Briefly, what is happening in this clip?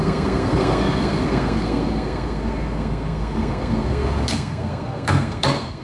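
Runs of quick, sharp metal taps as a hammer works out a dent in an auto-rickshaw's sheet-steel rear body panel.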